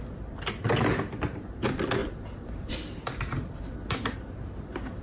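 Metal sockets and hand tools clicking and rattling against each other and the moulded tool-case tray as they are put back and handled: a series of light, irregular clicks, the strongest about half a second in.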